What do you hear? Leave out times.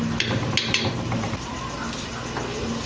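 Cubed beef frying in a stainless steel pot with a steady sizzle.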